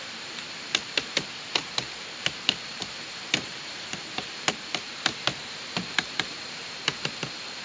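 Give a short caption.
Split bamboo strips clicking and knocking against each other as they are handled and woven into a lattice panel.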